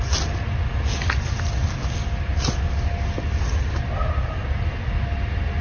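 Boots scuffing and tapping lightly on concrete a few times in the first three seconds, over a faint, steady low outdoor rumble.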